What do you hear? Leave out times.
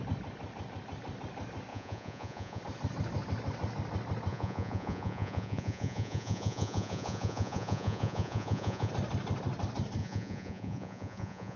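Long-tail boat engine running with a rapid, even pulsing.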